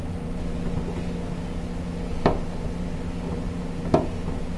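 Two sharp little clicks, about two and a half and four seconds in, as a screwdriver fastens wire ring terminals onto a panel's ground bus bar, over a steady low hum.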